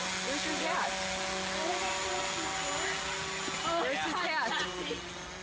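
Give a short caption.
Quadcopter drone flying overhead.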